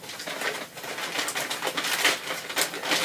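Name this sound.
plastic bag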